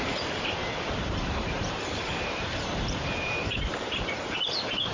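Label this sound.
honeyeater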